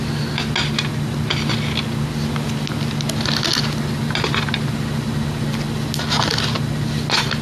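Scattered light clicks and taps as small rubber loom bands are stretched and snapped onto the plastic pegs of a Rainbow Loom, at an irregular pace.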